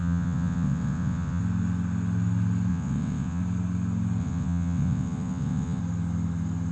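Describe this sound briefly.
Steady low engine hum with a slow, even pulsing, and a thin high steady whine above it.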